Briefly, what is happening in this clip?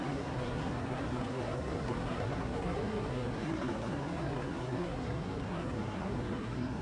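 Steady rush of airflow noise on a radio-controlled V-tail glider's onboard camera microphone in flight.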